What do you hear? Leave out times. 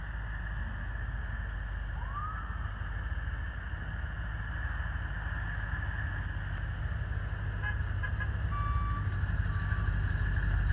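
Tow trucks' engines running as a slow line of wreckers rolls past close by.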